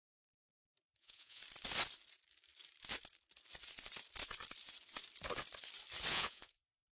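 A metal chain rattling and clinking, a dense jangle of links that starts about a second in, breaks off briefly near the middle, and runs on for about three more seconds before stopping.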